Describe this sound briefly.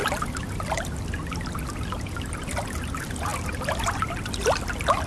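Shallow water trickling and lapping over stones at the shore: a steady gentle wash dotted with many small plinks and gurgles, over a low rumble.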